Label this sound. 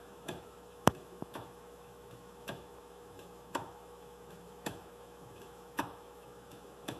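escapement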